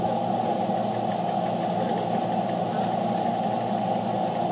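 Car engine running steadily, heard from inside the cabin as an even low drone.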